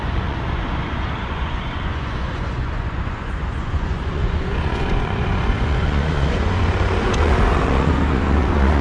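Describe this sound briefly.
Urban road traffic heard from a bicycle-mounted action camera: motor vehicle engines running alongside and passing close by over a steady low rumble.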